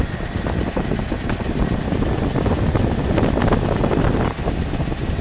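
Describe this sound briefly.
Engine of a 1976 Chevy Blazer running with the air cleaner off, heard up close at the open Holley four-barrel carburetor.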